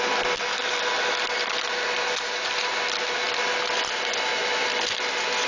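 Scattered small clicks and taps from a Sony WM-GX674 cassette walkman being handled and its cassette door opened, over a steady hiss.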